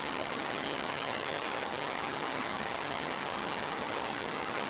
種瓜坑, 桃米里Puli Township - Streams and birds sound
Streams and birds sound, Upstream region of streams
Zoom H2n MS+XY
Puli Township, Nantou County, Taiwan